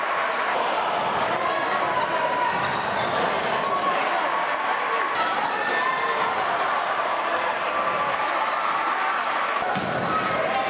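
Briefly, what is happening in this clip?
Basketball game in a gym: a steady din of crowd voices and cheering with the ball bouncing on the hardwood floor.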